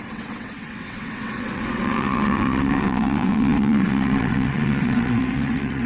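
A motor vehicle passing by: engine and road noise swell to a peak about three seconds in, then fade away.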